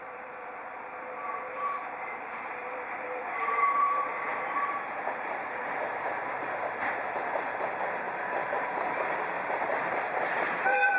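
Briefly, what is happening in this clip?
A diesel freight train passes: the locomotive's running grows steadily louder as it approaches.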